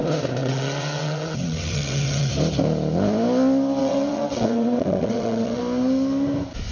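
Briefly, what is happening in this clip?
Rally cars driven flat out on a stage, one after another: each engine revs high, its pitch climbing through the gears and dropping at every shift or lift-off.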